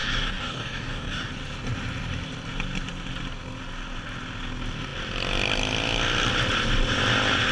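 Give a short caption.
KTM supermoto's single-cylinder four-stroke engine under way on a mountain road, heard from the bike itself.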